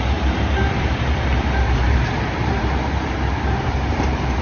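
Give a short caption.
Cabin noise inside a Ford F-150 Lightning electric pickup driving off: a steady low road and tyre rumble under an even hiss from the climate-control fan, with no engine note.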